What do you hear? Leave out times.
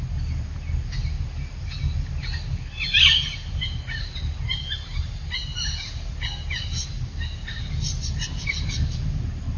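Outdoor forest ambience.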